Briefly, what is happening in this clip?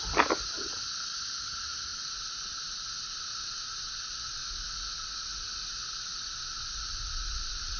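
Steady insect chorus: a constant high buzzing hiss held at fixed pitches.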